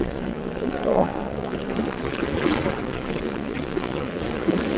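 Steady rushing and splashing of river water around the legs of someone wading through a shallow current.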